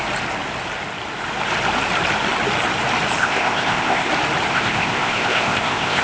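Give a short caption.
A small mountain brook flowing over rocks, giving a steady rushing, babbling sound.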